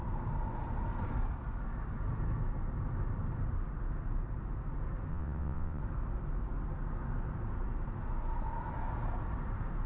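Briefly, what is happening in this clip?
Car cruising at about 40 mph: steady road and tyre noise with the engine underneath, heard from inside the car.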